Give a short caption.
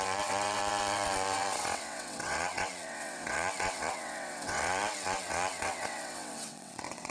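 Stihl 070 large two-stroke chainsaw ripping lengthwise through a log under load, its engine note steady with slight wavering.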